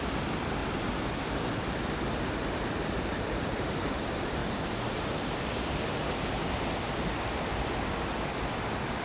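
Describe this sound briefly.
The Virgin River rushing steadily over shallow rocky rapids.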